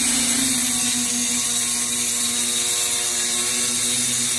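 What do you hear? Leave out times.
Corded circular saw running and cutting lengthwise through a sheet of plywood: a loud, steady whine.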